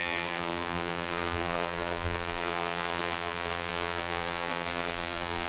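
Water rushing steadily down a small waterfall in a mountain creek.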